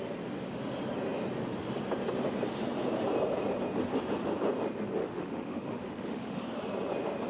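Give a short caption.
Double-stack intermodal container train rolling past: a steady rumble of well-car wheels on the rails with clickety-clack over the joints, and a few brief high wheel squeals.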